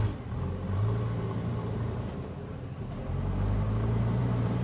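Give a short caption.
JCB backhoe loader's diesel engine working under load as it pushes and levels dirt, the revs dropping and climbing back up several times.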